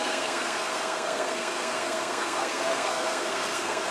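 Steady rush of air-conditioning and ventilation in a stationary MTR CAF metro train standing at the platform with its doors open, with a thin, steady whine running through it.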